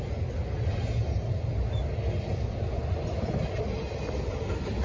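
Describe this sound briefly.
Double-stack intermodal freight train rolling past, its well cars rumbling and clattering over the rails.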